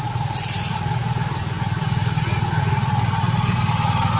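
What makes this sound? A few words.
vehicle engine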